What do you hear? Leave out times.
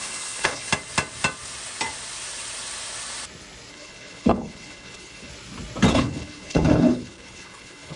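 Chicken pieces sizzling as they sauté with garlic and onion in a hot pan, stirred with a wooden spoon.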